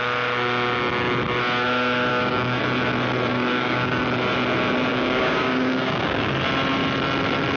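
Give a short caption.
A propeller plane's engine running steadily.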